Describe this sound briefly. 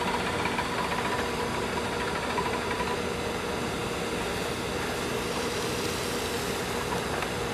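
Truck-mounted water-well drilling rig running steadily, a constant engine drone with a steady whine.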